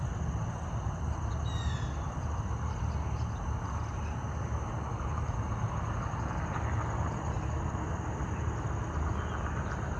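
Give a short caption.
Rural ambience: insects chirring steadily over a low rumble.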